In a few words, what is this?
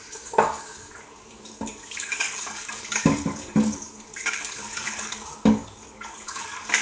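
water tap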